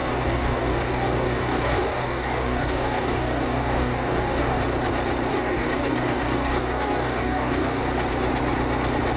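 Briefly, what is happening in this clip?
Horizontal boring machine running steadily, its engine turning the drill rod as a 4 3/8-inch back reamer grinds through a concrete block. The sound is a constant, unchanging machine hum.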